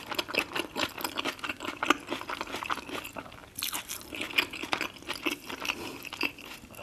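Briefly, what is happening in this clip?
Close-miked chewing and biting of sauce-coated seafood boil food: a dense run of small mouth clicks and smacks, with a couple of brief lulls.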